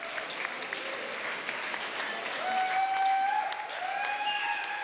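Dancers applauding, a dense patter of hand claps, with two long held whoops of voices over it in the second half.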